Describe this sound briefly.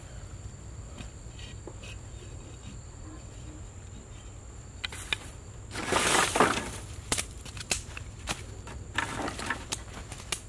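Wooden stakes being hammered into the ground with a hand-held striker.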